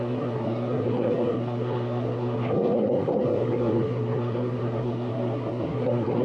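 Synology DS1821+ eight-bay NAS running, with a steady low hum. Short bursts of hard-drive seek chatter come about half a second in, around two and a half seconds in (the loudest), and again near the end.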